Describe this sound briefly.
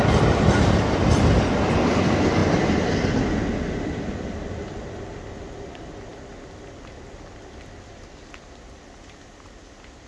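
A long rake of passenger coaches passing at speed, wheels clattering rhythmically over the rail joints.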